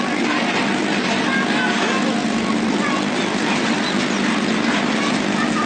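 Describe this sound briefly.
Outdoor ambience on a cricket field: scattered distant calls and chatter from the players over a steady low hum like far-off traffic.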